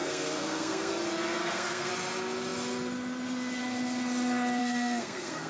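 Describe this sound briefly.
Several Rotax Max 125 cc two-stroke kart engines racing, their whines overlapping and slowly rising in pitch. The nearest kart gets louder.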